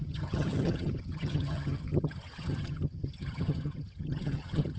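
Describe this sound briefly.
Legs wading through shallow pond water, splashing irregularly with each step, with wind rumbling on the microphone.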